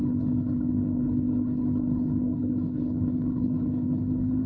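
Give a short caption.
Yamaha NMAX 155 scooter's single-cylinder engine, fitted with a DS4 Daeng Sai4 aftermarket exhaust, running at steady revs under way.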